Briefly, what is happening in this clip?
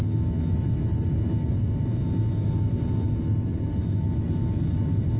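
Boeing 737-800's CFM56-7B turbofan engines at takeoff thrust, heard in the cabin beside the wing during the takeoff and climb-out. There is a steady low roar with a steady whining tone above it.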